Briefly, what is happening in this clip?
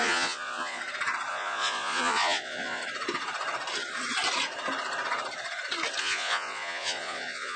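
Homemade belt-driven wood-cutting machine, a small circular blade spun by an electric motor, running steadily, with about five louder bursts as a thin wooden pole is pushed into the blade and cut through.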